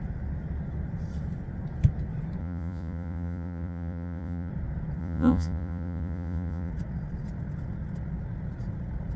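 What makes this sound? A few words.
room noise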